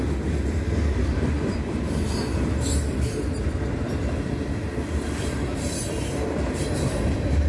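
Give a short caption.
Freight cars of a long mixed freight train rolling past close by: a steady, loud rumble of steel wheels on rail, with clatter over the rail joints and brief high-pitched wheel squeals now and then.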